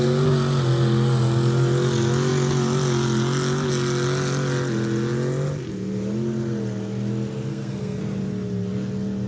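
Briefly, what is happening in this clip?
Ford mud truck engine revving hard while bogging through mud, its pitch climbing and dropping again and again.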